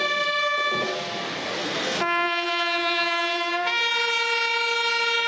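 A bugle call played slowly in long held notes. It drops to a low note about two seconds in and steps up to a higher one about three and a half seconds in. Just over half a second in, a rush of noise covers it for about a second.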